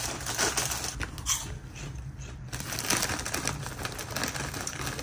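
Crinkly plastic snack bag rustling and crackling as it is gripped and pulled open by hand.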